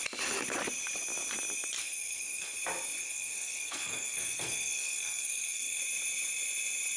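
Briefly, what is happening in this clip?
High-frequency high-voltage supply driving a xenon plasma tube: a steady high-pitched whine of several tones over a hiss.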